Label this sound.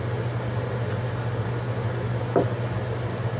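room hum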